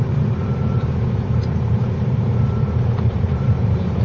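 Construction machinery engine running steadily, a low drone. A faint high beep sounds a few times.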